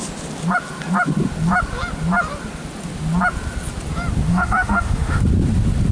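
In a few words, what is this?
goose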